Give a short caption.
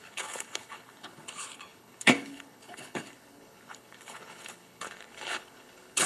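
Scattered metal clanks and knocks as a charcoal water smoker is lifted off the small kettle grill beneath it.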